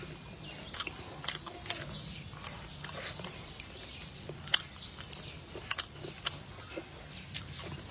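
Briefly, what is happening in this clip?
Close-up eating sounds: chewing and lip smacks.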